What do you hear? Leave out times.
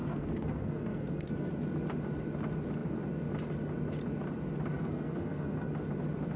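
Steady engine hum and whine of a Boeing 737-800's CFM56-7B turbofans at taxi power, heard inside the passenger cabin.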